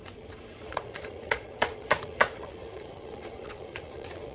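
Tarot deck being shuffled by hand: a string of sharp card snaps over the first two and a half seconds, then fainter flicks.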